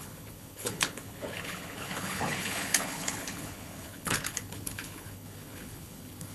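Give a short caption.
Pleated accordion-style folding door being handled and slid, with a rustle and a series of light clicks and knocks from its plastic handle and frame, over a steady low hum.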